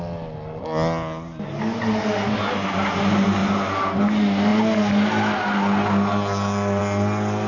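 Toyota Yaris rally car engine blipping and revving in short bursts through a hairpin. About one and a half seconds in, it gives way to another car's engine held at a steady high note under full throttle.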